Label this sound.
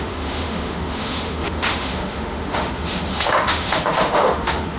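paint roller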